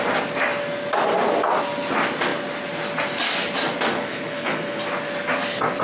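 A toddler eating corn on the cob: a string of sharp knocks and short clatters, with two knocks close together about five and a half seconds in as the cob is set down on a ceramic plate. A faint steady hum runs underneath.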